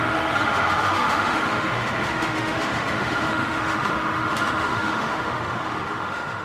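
HO scale model trains running on the layout: a steady electric motor whine and hum with light clicking of the wheels over the track, fading out near the end.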